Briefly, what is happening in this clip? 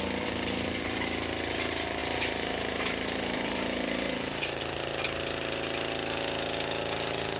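Small engine of an orchard monorail running steadily as it hauls crates of mikan up its track, with a fast mechanical rattle over the engine note.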